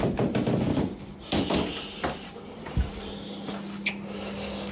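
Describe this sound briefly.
Footsteps down carpeted stairs and along a hallway, with scattered knocks and thuds.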